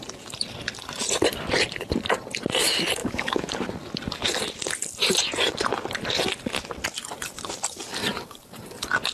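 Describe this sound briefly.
Close-miked eating sounds: biting, chewing and crunching, with wet tearing as gloved hands pull cooked meat apart on the bone. Many sharp, irregular crunches and smacks follow one another throughout.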